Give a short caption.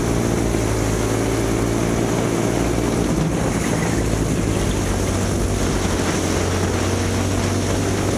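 A kid kart's small engine running continuously under racing load, its pitch falling and rising again several times as it slows for corners and speeds up out of them.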